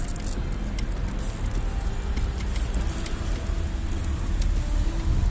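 Steady low rumble with light crackling from small wheels rolling over rough, leaf-strewn asphalt, as a touring recumbent trike moves along a street.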